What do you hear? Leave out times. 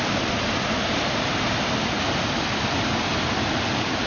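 Rushing water pouring steadily down a cascade.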